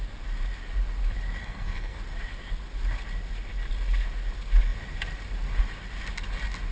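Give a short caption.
Mountain bike ridden over a rough, rutted trail, heard through a helmet camera's microphone: a steady low rumble of wind and movement on the mic, with scattered rattles and knocks from the bike and a few louder knocks.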